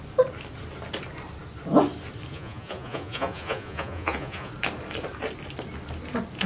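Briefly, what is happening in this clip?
A litter of 26-day-old White Swiss Shepherd puppies nursing: scattered small clicks and smacks.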